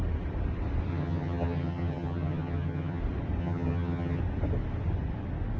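A car driving along a highway, heard from inside the cabin: steady, low road and wind noise.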